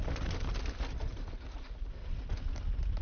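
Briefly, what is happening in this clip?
Santa Cruz Bronson mountain bike ridden fast down a dirt trail: wind rumbling on the microphone, with the tyres, chain and frame clattering in quick irregular knocks over rough ground.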